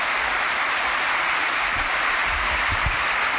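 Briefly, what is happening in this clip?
Audience applauding.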